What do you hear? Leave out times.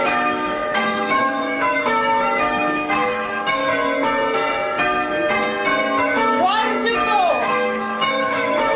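Church tower bells change ringing: a ring of bells rung by rope from the ringing chamber beneath them, each bell striking in turn in a steady, continuous round of overlapping chimes.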